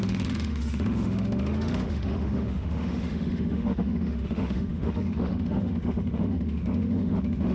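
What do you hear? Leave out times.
Can-Am ATV engine running under way, its pitch rising and falling with the throttle, with clatter and buffeting over the steady drone.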